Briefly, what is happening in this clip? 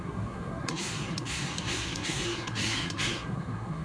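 Cordless electric screwdriver whirring in short spurts as it drives the ball-stud fastener into a brass steering knuckle on an RC truck.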